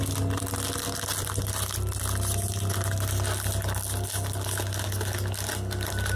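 Thin plastic packaging crinkling as it is handled, a dense run of small irregular crackles over a steady low hum.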